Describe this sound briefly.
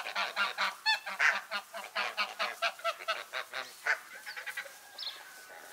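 A flock of domestic geese honking, many short calls tumbling over one another in quick runs with brief lulls between.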